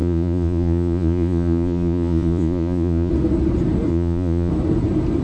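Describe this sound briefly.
Steady low cabin noise of a Boeing 737-800 in flight, heard from a window seat over the wing: the mix of its CFM56 jet engines and the airflow over the fuselage, unchanging throughout.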